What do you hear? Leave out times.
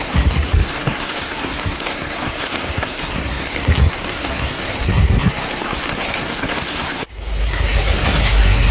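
Wind gusting on the microphone in uneven deep rumbles over a faint steady hiss of light rain.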